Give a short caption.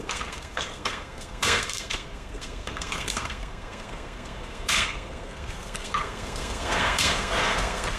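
Hatchet splitting thin wooden boards into kindling.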